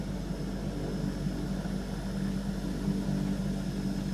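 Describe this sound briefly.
Twin PT6A turboprop engines of a de Havilland Canada DHC-6-300 Twin Otter, heard from inside the cabin while the aircraft taxis: a steady low propeller drone with a thin high turbine whine above it.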